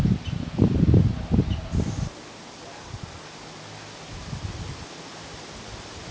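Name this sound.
wind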